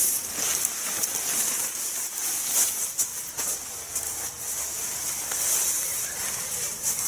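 Lightweight nylon tent fabric rustling and crackling as the tent inner is unfolded, lifted and spread out flat, a steady hiss full of small crinkles.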